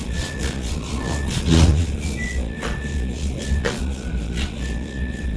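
A child wiping and scrubbing drawings off a painted wall, making a series of short rubbing strokes, with one louder bump about one and a half seconds in.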